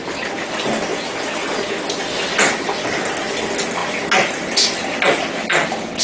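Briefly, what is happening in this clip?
African grey parrot making short, sharp clicks and pops over a steady background hiss.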